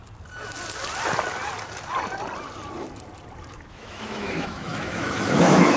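Traxxas Summit RC truck wading into a fast-flowing river: water splashing and sloshing around the truck, heard close from the onboard camera and growing much louder over the last couple of seconds as the truck pushes through the current.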